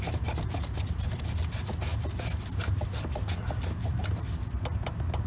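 Oil filter cap on a 3.6L Pentastar V6 being screwed down onto its housing by hand, a gloved hand rubbing and turning it with a quick, irregular run of small clicks.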